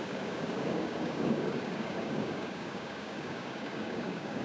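Steady rain with a rumble of thunder swelling and fading about a half to one and a half seconds in.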